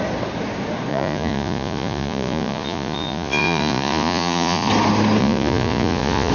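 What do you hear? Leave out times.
City street traffic around the 1913 Oslo tram no. 87, with people's voices now and then.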